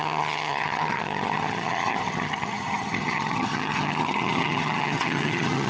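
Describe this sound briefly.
Mitsubishi Lancer Evolution rally car's turbocharged four-cylinder engine revving hard, its pitch rising and falling again and again with gear changes and lifts through the corners.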